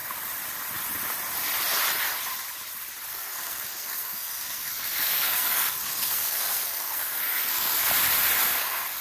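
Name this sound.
skis on snow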